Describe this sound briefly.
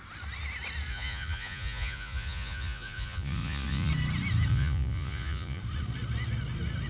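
WPL C24 RC crawler truck's small electric motor and drivetrain running as it drives over wet dirt.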